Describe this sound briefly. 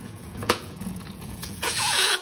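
Hands working slime ingredients out of balloons and piping bags: two long bouts of crackly, scraping handling noise full of small clicks.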